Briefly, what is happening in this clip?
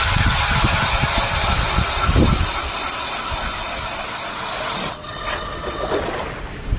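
Ice auger drilling through lake ice.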